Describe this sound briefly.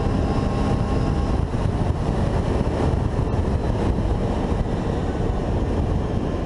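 Can-Am ATV engine running steadily while riding along dirt tracks, its pitch wavering with the throttle.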